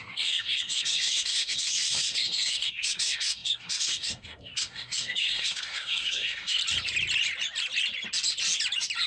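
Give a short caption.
A flock of budgerigars chattering and chirping without a break, many birds at once, with a few brief lulls.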